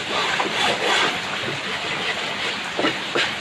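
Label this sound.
hand tool on wood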